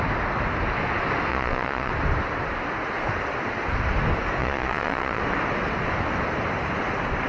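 Ocean surf breaking offshore and washing over a rocky shore: a steady rush of water. Wind buffets the microphone in low gusts about two and four seconds in.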